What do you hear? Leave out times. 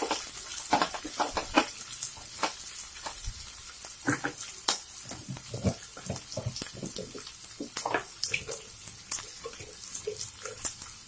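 Chopped onion, capsicum and garlic sizzling in hot oil in a nonstick pan, a steady hiss with scattered crackles and pops.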